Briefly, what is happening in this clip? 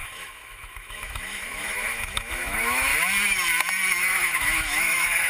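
Motocross dirt bike engine ridden hard on a track, its pitch climbing as it accelerates and dropping at each gear change or throttle-off, over and over. Wind buffets the helmet-mounted microphone throughout.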